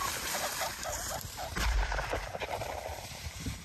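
A pheasant flushing from dry reeds with short cackling calls, then a single loud shotgun shot a little under two seconds in, over the rustle of a dog moving through the reeds.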